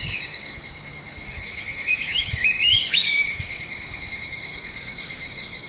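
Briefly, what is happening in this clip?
Small birds chirping in short, quick notes over a steady, high-pitched insect trill, with a few low rumbles of wind on the microphone.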